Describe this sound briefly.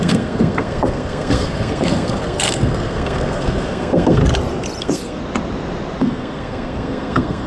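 Water lapping against the hull of a small drifting boat.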